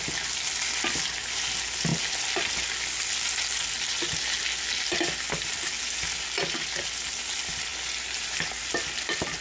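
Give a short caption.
Whole raw shrimp frying in garlic butter in a frying pan.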